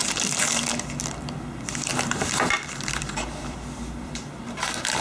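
Clear plastic bags wrapped around spare phone battery covers crinkling as they are handled, with a single sharp click about two and a half seconds in.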